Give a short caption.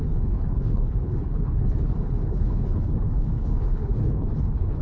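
Car driving on a rain-wet road: a steady low rumble of engine and tyre noise.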